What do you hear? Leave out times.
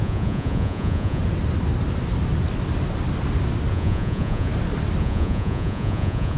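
Steady rushing of a large waterfall heard up close, its falling water churning the pool below.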